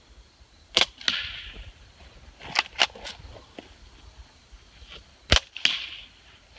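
Suppressed .22 rimfire shots through a Liberty Regulator suppressor: a handful of sharp, short cracks spread unevenly over several seconds, some followed by a smaller click, with the loudest about half a second in, about five seconds in and at the very end.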